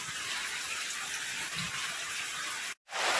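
Steady hissing background noise. It drops out completely for a moment about two and a half seconds in, then comes back louder.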